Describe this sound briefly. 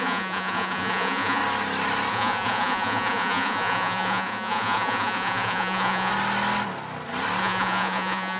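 Oldsmobile 350 V8 race car heard from inside the cab, running hard at high revs with its note rising and falling. The driver lifts briefly off the throttle several times, typical of backing off for the turns of an oval.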